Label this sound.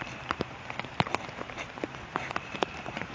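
rain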